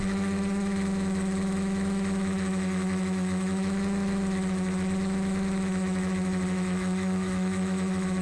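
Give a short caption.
Multirotor drone's electric motors and propellers buzzing at a steady pitch.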